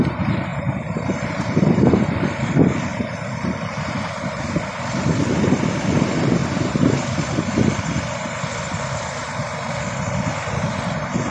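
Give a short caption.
Steady engine and traffic noise from semi-trucks around a truck-stop lot, with irregular low gusts of wind buffeting the phone's microphone.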